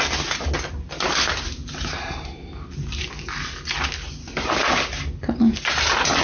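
Sheets of protective paper on a diamond painting canvas rustling and crinkling in short bursts as they are lifted and folded back by hand.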